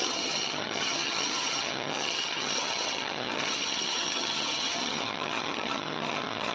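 Wood-fired industrial furnace running: a loud, steady rushing noise with faint high whining tones, unchanging throughout.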